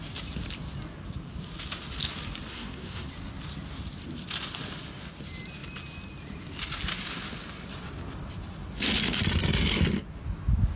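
Hands crushing and crumbling blocks of dry red dirt: scattered soft, gritty crunches. About nine seconds in comes one loud, dense crunch lasting about a second as a block is broken apart, followed by smaller crackly crumbles.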